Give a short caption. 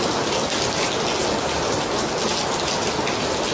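Steady rain: an even hiss with many small, scattered drop ticks through it.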